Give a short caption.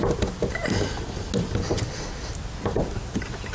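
Irregular light clicks and taps of a Sharpie marker and a plastic hatch ring being handled on a plastic kayak deck while screw-hole positions are marked.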